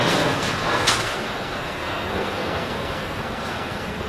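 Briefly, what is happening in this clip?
Boeing 767-300 twin-engine jetliner at takeoff power during its takeoff roll and climb-out.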